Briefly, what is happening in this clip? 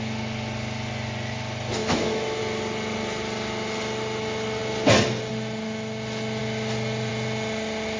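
Hydraulic rags baler's pump running with a steady hum.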